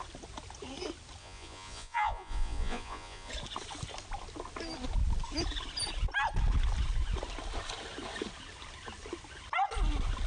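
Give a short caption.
A dog whining.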